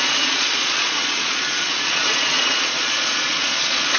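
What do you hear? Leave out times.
Xiaomi Mi robot vacuum running steadily, its motor and brushes making an even hum as it sweeps up oats and powder from a hard floor, with a few short clicks scattered through.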